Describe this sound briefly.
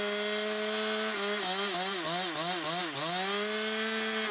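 Husqvarna 365 X-Torq two-stroke chainsaw cutting into seasoned sycamore at full throttle, its pitch wavering under load.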